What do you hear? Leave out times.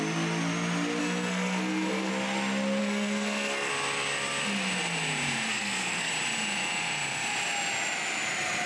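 BMW E92 M3's S65 V8, breathing through a Macht Schnell intake, test pipes and a Supersprint rear exhaust section, revving on a chassis dyno.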